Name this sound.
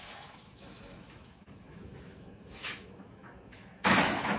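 frying pan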